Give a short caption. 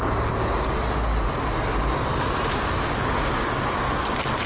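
City street traffic noise: vehicles running and passing.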